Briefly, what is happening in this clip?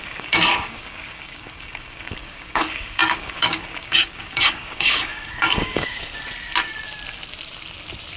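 Menudo giniling (ground pork stew in tomato sauce) sizzling and simmering in a pan with a steady hiss, while a spatula stirs it, clacking and scraping against the pan about a dozen times.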